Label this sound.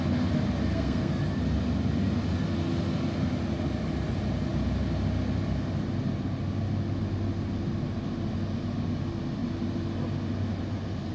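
diesel engine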